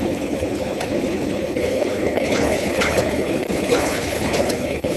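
Steady low roar of a commercial kitchen range, from the gas burner under the wok and the extraction over it. A few light metal clinks from the ladle and wok come in about halfway through.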